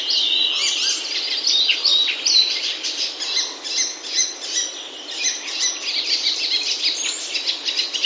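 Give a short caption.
A chorus of small songbirds chirping and singing: a dense run of quick, high chirps and short whistles that overlap without pause.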